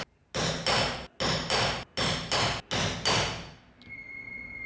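A stitching chisel is hammered through leather to punch stitch holes. About nine even, sharp strikes come at roughly two to three a second, each with a short ring, and they stop about three and a half seconds in.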